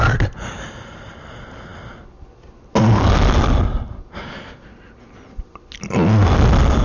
Sound effects > Human sounds and actions
Deep moans and heavy breathing as I stroke right next to the mic. I was leaking by the end of this.